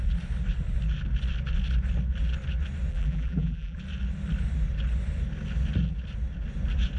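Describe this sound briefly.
Nissan Patrol GR driving at steady road speed, heard from an action camera mounted outside at the front: a steady low rumble of engine and road noise with wind on the microphone.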